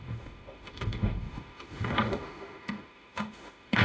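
Small clicks and fabric rustling as stitched cotton is pulled out from under a home sewing machine's presser foot, the machine not running. One sharp click, the loudest sound, comes at the very end.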